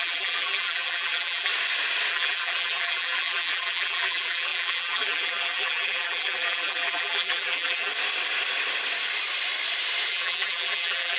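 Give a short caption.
Miniature model band saw running steadily, its small brushed DC motor and 3:1 spur gear reduction giving a steady high whine, while the thin 15 tpi blade cuts small pieces of pine.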